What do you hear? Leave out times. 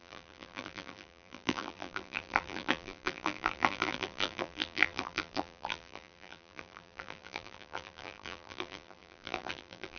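Metal spoon stirring thick cream yogurt in a plastic pot, clicking and scraping against the pot's sides in quick irregular runs with short pauses.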